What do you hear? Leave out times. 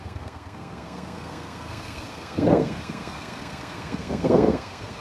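Steady road and traffic noise from riding a Suzuki scooter. Three short, louder sounds stand out.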